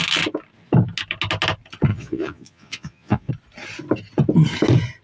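Plastic cable tie being pulled tight through its head: an uneven run of small clicks and rustles.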